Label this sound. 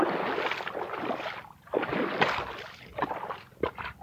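water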